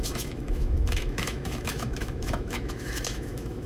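A deck of oracle cards being shuffled by hand: a soft, irregular run of quick card clicks and flicks.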